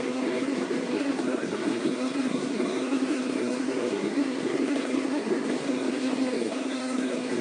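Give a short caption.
Metal lathe running under power during a facing cut on a metal clutch hub: a steady geared hum from the headstock.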